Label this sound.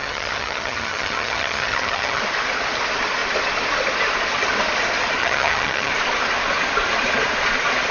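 creek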